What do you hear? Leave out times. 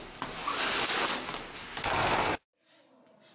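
Rustling and knocks of a hallway scuffle.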